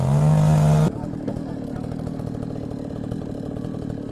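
A small engine revs up to a steady high pitch for about a second, then cuts off abruptly. After that a chainsaw idles steadily.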